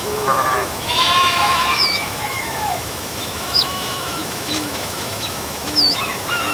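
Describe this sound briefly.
Livestock bleating faintly.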